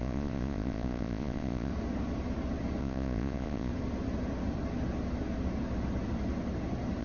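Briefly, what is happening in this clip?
Steady hum of a Mercedes-Benz GLB 250's turbocharged 2.0-litre four-cylinder idling at about 800 rpm, heard from inside the cabin.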